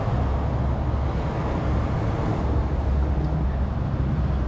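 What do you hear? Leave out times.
Street traffic.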